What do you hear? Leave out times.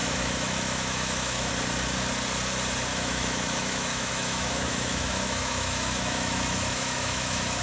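Small engine running steadily at a constant speed, an even hum that doesn't change.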